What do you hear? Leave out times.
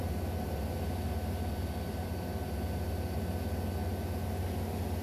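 Czech Sport Aircraft PS-28 Cruiser's Rotax 912 four-cylinder engine and propeller running steadily in flight. A constant low drone, heard from inside the cockpit.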